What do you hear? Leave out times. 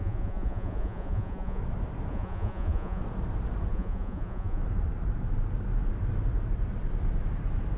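Road noise from a moving car on a snowy road, heard inside the cabin: a steady low rumble of tyres and road, swelling a couple of times as other cars pass.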